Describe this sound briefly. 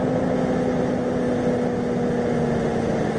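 New Holland T7.245 tractor's six-cylinder diesel engine running steadily under load while pulling a five-furrow plough.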